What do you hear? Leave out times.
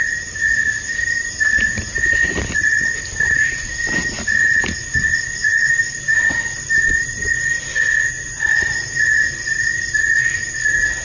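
Night insects calling.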